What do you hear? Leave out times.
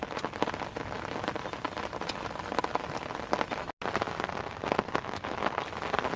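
Steady patter of rain, a dense haze of fine drop ticks.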